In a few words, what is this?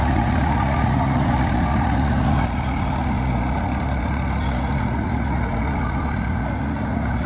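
tractor engine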